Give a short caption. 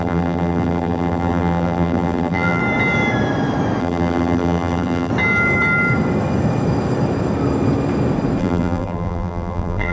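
Atlanta Streetcar (Siemens S70 light-rail car) running on street track, with electric-motor whine sliding down in pitch over a steady rumble.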